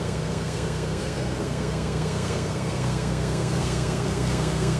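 Chapman ATV flail mower running behind a utility vehicle, its flails cutting through dense woodland undergrowth: a steady engine hum under a broad rushing noise, a little louder in the second half.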